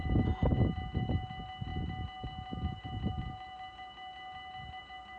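Level-crossing warning bell ringing continuously, a steady multi-pitched tone, as the barriers rise. Irregular low rumbling underneath is loudest about half a second in.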